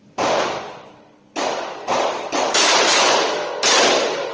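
Rock Island Armory AL3.1 .357 Magnum snub-nosed revolver fired rapidly one-handed: about six sharp shots, the first alone and the rest in quick succession, each ringing out in the echo of an indoor range.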